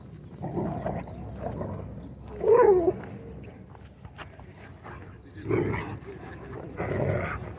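Several dogs growling and vocalizing in short bursts as they play-wrestle. The loudest burst comes about two and a half seconds in.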